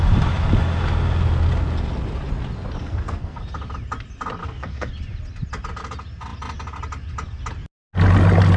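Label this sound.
engine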